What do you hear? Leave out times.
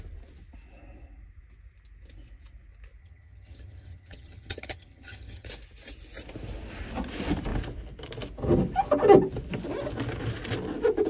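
Aluminum foil duct tape being handled and pressed down over a hole: crinkling and rubbing with scattered clicks.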